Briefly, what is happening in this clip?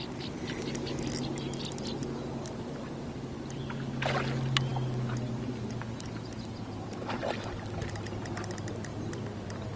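Lake water lapping and splashing against a rock ledge at the shoreline.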